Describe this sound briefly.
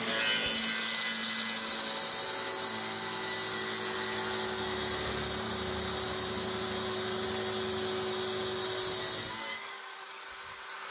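Makita grinder with a wood-cutting disc running and cutting into wood, routing out recesses for bar brackets.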